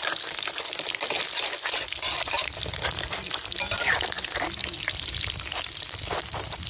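Batter-coated banana blossom deep-frying in a wok of oil, sizzling with many small crackling pops, while a metal spatula stirs the pieces.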